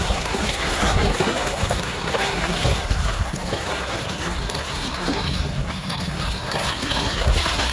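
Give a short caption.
Seawater splashing and washing, a steady rushing noise with a low rumble underneath.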